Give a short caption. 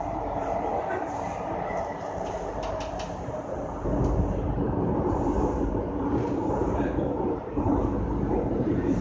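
Interior sound of an SMRT C751B metro train running through a tunnel: a continuous rumble of wheels on rail.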